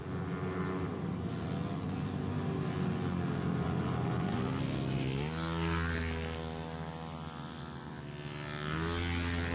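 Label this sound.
scooter engine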